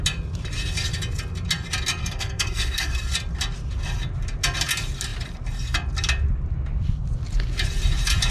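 Engine oil dipstick being slid back down its metal tube after wiping, with clusters of light metallic clicks and scrapes on and off.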